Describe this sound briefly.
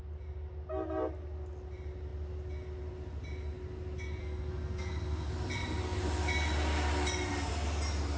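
Amtrak passenger train approaching and passing close by.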